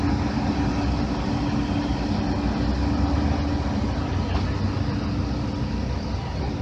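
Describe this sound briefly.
Heavy vehicle engine running steadily at the scene, a steady hum with overtones over low rumbling noise.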